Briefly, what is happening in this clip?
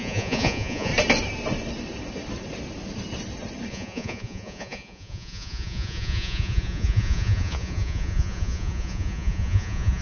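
LHB passenger coaches running past close by, their wheels clattering over the rail joints with many sharp knocks.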